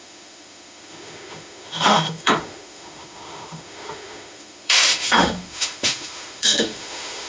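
Scattered metallic clinks and knocks from a steel cleaver blank being handled at a bench vise, in small clusters about one and a half seconds in and again from about four and a half seconds in.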